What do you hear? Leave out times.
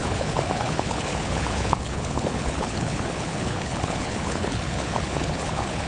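Heavy rain falling steadily on puddles, mud and grass, with scattered sharp ticks of drops.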